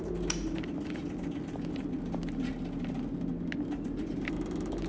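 Steady low rumble of an ocean liner's interior, with scattered light clicks and creaks.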